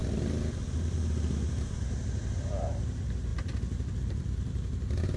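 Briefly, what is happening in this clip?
ATV engine running at a steady idle.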